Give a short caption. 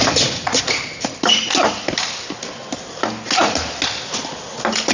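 Table tennis rally: the ball is struck by the players' rubber-faced paddles and bounces on the table, giving a run of sharp, irregular knocks traded back and forth.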